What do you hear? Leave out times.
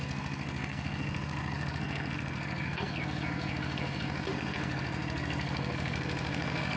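Kubota walking tractor's single-cylinder diesel engine running steadily while the machine tills a flooded, muddy paddy.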